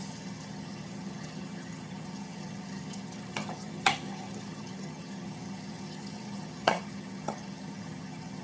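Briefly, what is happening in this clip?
Hot oil frying in a pot as spoonfuls of saltfish fritter batter go in, with several sharp clinks of a metal spoon against a stainless steel mixing bowl.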